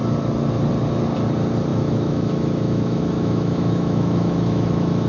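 Steady hum of a small motor running, with several fixed tones. Near the end comes a light click of a metal fork against the bowl.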